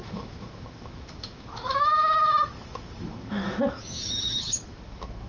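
Infant vervet monkey calling: a short arched call about one and a half seconds in, then a thin, very high squeal about three and a half seconds in, with a few faint clicks between.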